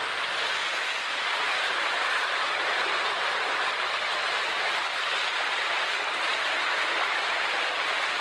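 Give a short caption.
Motor scooter riding through floodwater: a steady rush of water sprayed up by its wheels.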